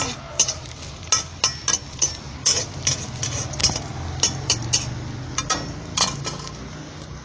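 Slotted metal spatula stirring sliced onions in oil in a black iron karahi, clinking and scraping against the pan in many sharp, irregular strikes.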